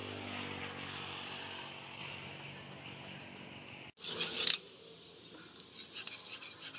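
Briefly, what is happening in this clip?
Small angle grinder with a sanding disc running against a leaf-spring steel cleaver blade.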